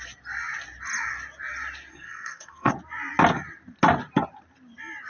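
Crows cawing: fainter calls repeating about twice a second in the first half, then four loud, harsh caws close by in the second half.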